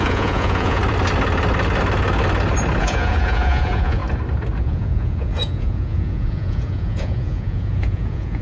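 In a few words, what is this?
tractor engine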